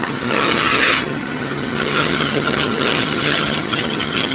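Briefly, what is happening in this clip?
Hands scooping filling-free Oreo chocolate wafers out of a ceramic mug, the dry cookies scraping and rustling against each other and the mug.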